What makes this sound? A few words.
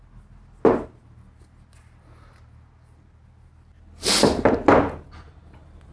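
laugh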